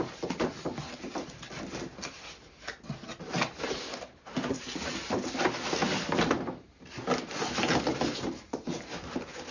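Cardboard packaging being handled: the inner tray of a boxed RC car scraping and sliding out of its outer cardboard carton, with irregular rustles, scuffs and knocks and a couple of short pauses.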